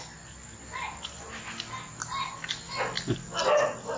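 Crickets chirping in a steady high trill, with scattered small clicks and a brief louder noise near the end.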